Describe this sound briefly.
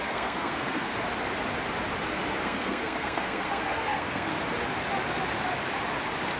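Heavy rain pouring down and muddy floodwater rushing along a street: a steady, loud hiss of water.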